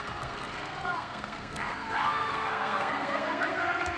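Many voices calling out together, as a yosakoi dance team shouts during its performance, growing louder about halfway through.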